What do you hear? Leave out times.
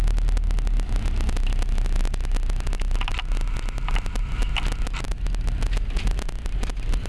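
A vehicle driving along a rough, muddy dirt track, heard from on board: a loud, steady low rumble of engine and tyres.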